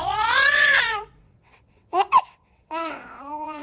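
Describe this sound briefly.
A baby babbling and squealing in drawn-out, high calls whose pitch slides up and down, about four of them.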